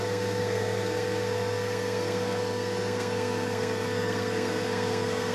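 Diesel engine of a Terex all-terrain mobile crane running steadily at idle, an even hum that holds the same pitch throughout.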